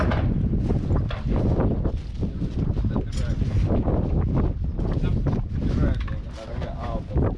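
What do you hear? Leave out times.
Wind buffeting the microphone in a loud, uneven rumble, with indistinct voices at times.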